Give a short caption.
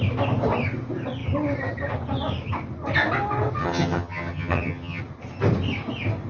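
Flock of backyard chickens clucking, a stream of short, quickly repeated calls overlapping one another, over a steady low hum.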